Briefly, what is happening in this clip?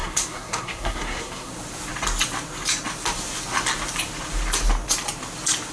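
Close-miked eating: frequent small, irregular clicks of a spoon and chopsticks against plastic takeout containers, mixed with chewing and lip smacks.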